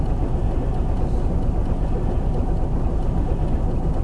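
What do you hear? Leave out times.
Hankyu city bus's engine and running noise, steady and low.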